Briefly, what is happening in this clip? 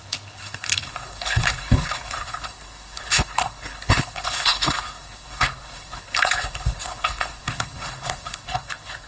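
Scattered clicks, taps and scrapes of a Dyson V10 cyclone assembly's plastic clips and housing being pried with a thin metal tool and twisted apart by hand.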